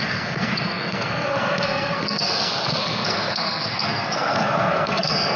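Indoor basketball game: the ball bouncing and thudding on the gym floor, with repeated short squeaks of sneakers on the court.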